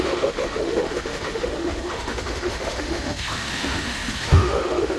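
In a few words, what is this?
running water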